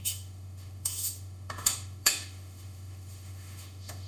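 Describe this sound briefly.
Metal knife and spoon clinking and scraping against a ceramic salad bowl as the salad is worked.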